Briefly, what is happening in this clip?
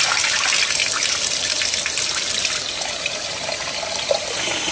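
Water running from an outdoor tap and splashing into a concrete basin as rice is rinsed, in stretches that grow louder and softer.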